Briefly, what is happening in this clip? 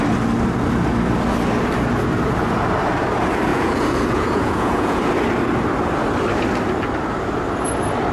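City road traffic: cars passing one after another, a steady hum of engines and tyres that swells and fades as each goes by.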